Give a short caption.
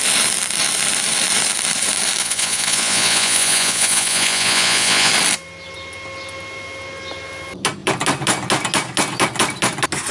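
Stick-welding arc from a Parkside PISG 80 A2 inverter welder, 2.0 mm electrode on 3 mm steel at 70 A, crackling and hissing steadily.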